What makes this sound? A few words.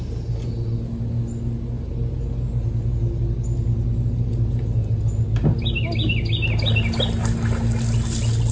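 bird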